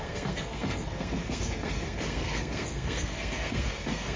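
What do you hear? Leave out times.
A train running past, with its wheels clattering over the rail joints.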